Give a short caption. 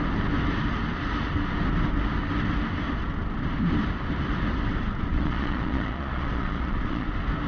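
Wind rushing over the microphone of a riding motor scooter, with the scooter's engine running underneath as it travels along the road.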